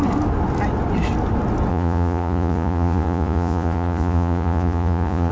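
Steady low rumble of a moving BMW 750i heard inside its cabin: road and drivetrain noise with no rise or fall in pitch.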